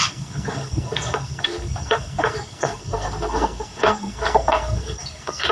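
Wiping the plastic blades and grille of a standing electric fan with a sponge: faint rubbing with scattered light clicks and taps as the blades and grille are handled, over a low steady hum.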